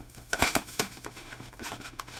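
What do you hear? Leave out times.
Cellophane box wrap and foil trading-card packs crinkling and tearing as hobby boxes of 2019 Donruss Optic are opened and the packs pulled out and stacked, in irregular bursts with sharp clicks.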